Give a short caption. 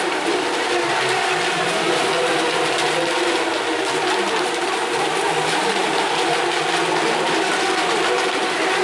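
Several small electric RC racing boats running at once, their motors whining at shifting pitches over churning water, inside a swimming-pool hall.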